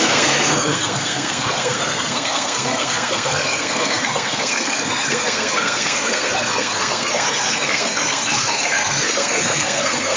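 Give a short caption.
Waterfall water pouring and splashing onto rocks.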